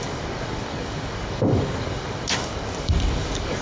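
A single compound bow shot: a sharp thump of the string and limbs on release about one and a half seconds in, followed by two fainter knocks, against a quiet background.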